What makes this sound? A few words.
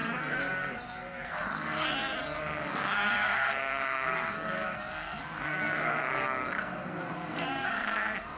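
goat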